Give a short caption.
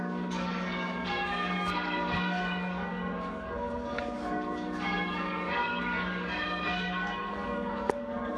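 A ring of church bells being rung half-muffled in change ringing: a steady, continuous run of bell strokes, with a leather muffle on one side of each clapper so that one stroke of each bell sounds open and the other muffled.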